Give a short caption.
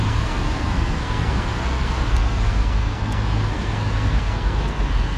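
Steady outdoor city ambience on a rainy street: an even hiss over a low rumble of distant traffic.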